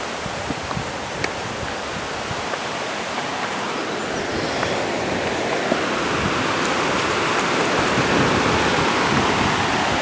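Steady outdoor rustling hiss, growing louder about six seconds in, with a few faint clicks.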